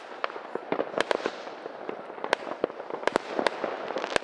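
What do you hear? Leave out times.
Many New Year's Eve fireworks and firecrackers going off at once.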